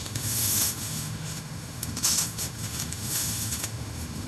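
Fine glitter shaken from a shaker-top bottle onto a tumbler: a soft rattling hiss in three short bursts, with a couple of sharp taps about two seconds in.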